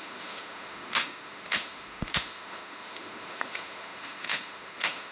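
Five sharp chops of a blade cutting evergreen boughs: three about half a second apart, then a pause and two more.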